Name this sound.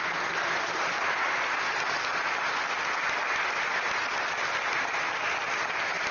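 applause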